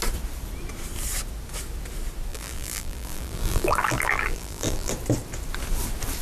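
Wet watercolour brush dabbing and swishing paint, mixing in the palette and brushing it onto sketchbook paper, with a few light clicks about four and a half seconds in.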